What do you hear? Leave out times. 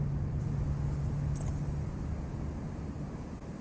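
A road vehicle passing by.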